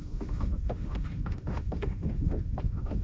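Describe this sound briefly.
A small jon boat moving on the water, with water lapping and knocking against the hull over a low rumble and a faint steady hum.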